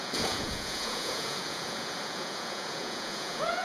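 A person jumping into a gorge pool lands with a loud splash about a third of a second in, over the steady rush of river water. Near the end a voice calls out briefly.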